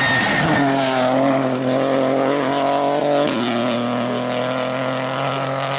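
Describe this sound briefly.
Peugeot 208 rally car engines running hard at high revs.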